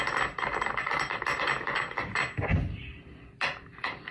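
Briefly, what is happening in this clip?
Small metal clicks and scrapes as an Allen set screw is fitted by hand into a K-Drill ice-auger adapter.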